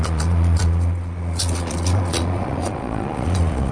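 Metal clinks and clicks of a MIG welder's spring-loaded ground clamp being worked onto a rusty square steel tube, to get a better ground than the bad one that spoiled the last bead. There are a few sharp clicks, the loudest a little under a second in, over a low steady hum.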